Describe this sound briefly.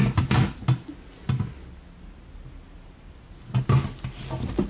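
Gloved hands handling a glass perfume bottle and its cylindrical tin box: scattered taps, knocks and rubbing as they are picked up, turned over and set down on a table.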